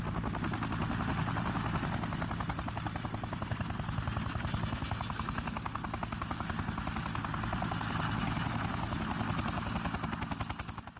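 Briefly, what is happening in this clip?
Helicopter rotor beating rapidly.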